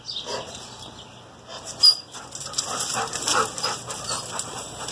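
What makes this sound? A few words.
dog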